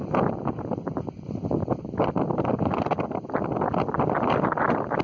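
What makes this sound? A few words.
wind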